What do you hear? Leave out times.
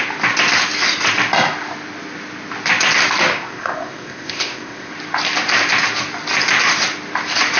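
Nylon cover of a battery-powered 'Catch Me If You Can' cat toy rustling and crinkling in repeated short bursts as its wand sweeps underneath and a cat paws at the fabric. A faint steady hum runs underneath.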